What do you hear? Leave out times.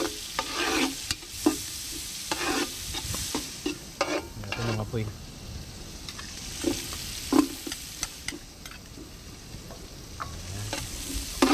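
Onions and fat frying in a large metal cooking pot.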